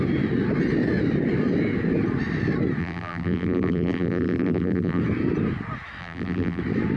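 Many waterbirds calling over one another, short overlapping calls, above a loud low rumble of wind on the microphone that eases briefly twice.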